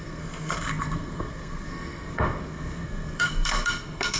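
A metal spoon in a drinking glass: a few soft taps and one sharper knock about halfway, then, from a little past three seconds, a quick run of ringing clinks as the spoon stirs the Bloody Mary mix against the glass.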